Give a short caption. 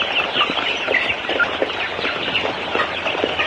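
A large flock of young chickens calling all at once: a dense, continuous chorus of short high peeps and cheeps.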